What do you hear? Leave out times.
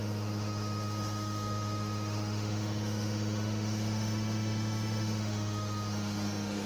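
GE 80-ton center-cab switcher's Cummins diesel engine running hard and steady, heard from the car right ahead of the locomotive. Only one of its two engines is working, the other shut down after a failure.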